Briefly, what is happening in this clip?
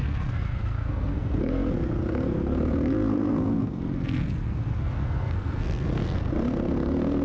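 Motocross dirt bike engine, heard close up from on board, revving up and down in repeated surges as the rider throttles on and off around the track.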